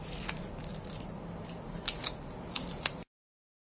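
A paper wipe rubbing and scraping around the rim of a camera lens guard, cleaning off residue, with several small sharp clicks as it is handled. The sound cuts off abruptly a little after three seconds in.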